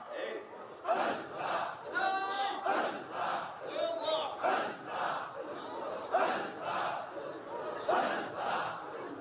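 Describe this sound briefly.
Loud congregational Sufi zikr: a man chants forcefully into a microphone in a fast, even rhythm, amplified over a PA, with a crowd of men chanting along.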